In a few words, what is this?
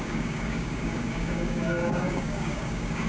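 room noise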